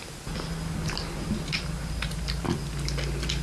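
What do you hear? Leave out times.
Children biting and chewing steam-roasted beef chops on the bone: irregular wet smacks and small clicks of the mouth.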